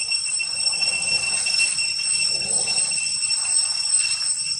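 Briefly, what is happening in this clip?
Steady high-pitched insect drone, a continuous shrill ringing with a slight pulse, with faint scattered rustles underneath.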